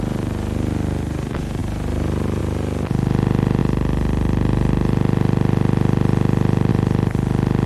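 Steady low electrical hum with a buzzy edge from the transfer of silent newsreel film, not sound from the scene; its tone changes abruptly a few times as the shots change.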